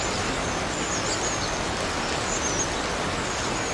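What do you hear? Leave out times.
Forest ambience: many small birds chirping high over a steady hiss.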